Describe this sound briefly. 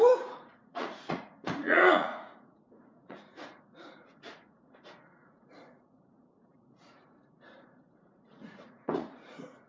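A person doing burpees on a carpeted floor.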